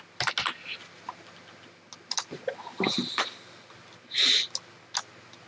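Scattered sharp clicks from a computer mouse and keyboard, with a short sniff about four and a half seconds in.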